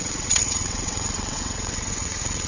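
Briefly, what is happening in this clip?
Trials motorcycle engine running at low trail speed, the throttle opened and closed in short bursts so the engine note rises and falls.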